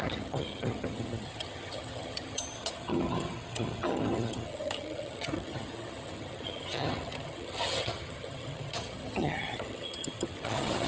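Irregular metallic clicks, clinks and knocks of a wrench and hand tools against engine parts as the starter's mounting bolts are worked loose. A steady hiss comes in near the end.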